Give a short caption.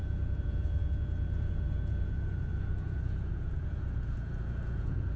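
MAN Lion's City Hybrid city bus under way.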